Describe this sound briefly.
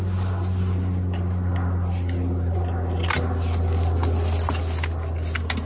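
A steady low hum, with a few sharp clicks and knocks as an old lead-acid deep-cycle battery is handled on its rusty slide-out metal tray.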